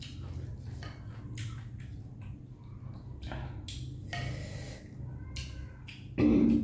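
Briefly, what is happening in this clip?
Close-up eating sounds from a bowl of bún bò Huế with pork trotter.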